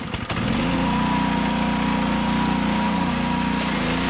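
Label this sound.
pressure washer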